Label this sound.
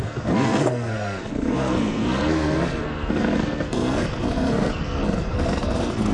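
dirt bike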